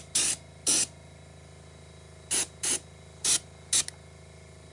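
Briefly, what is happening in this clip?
Bottom-feed airbrush spraying brown paint in about two dozen short, sharp hisses, often in pairs or quick runs of three or four, with pauses between: light dusting passes kept as light as possible. A faint steady low hum runs underneath.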